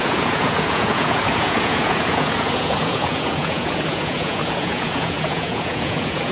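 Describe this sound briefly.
Water of a small, shallow rocky stream running steadily over stones.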